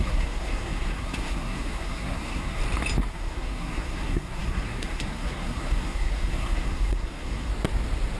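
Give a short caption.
Wind rumbling on the microphone, a steady buffeting noise, with a few sharp clicks and knocks scattered through it.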